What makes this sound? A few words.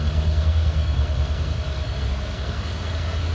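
car engine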